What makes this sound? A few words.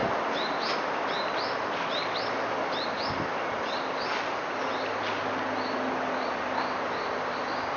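bird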